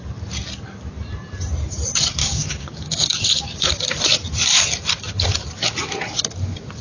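Fig leaves rustling, with small crackles and tearing sounds, as a ripe Kadota fig is twisted and pulled off its branch by hand. The stem resists, so the handling goes on for a while, busiest about three to five seconds in.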